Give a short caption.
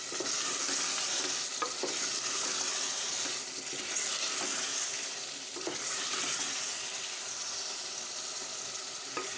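Chicken curry with whole onions sizzling in a metal pot, stirred with a wooden spatula.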